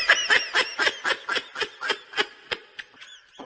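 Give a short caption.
Person laughing hard in a rapid string of short ha-ha bursts.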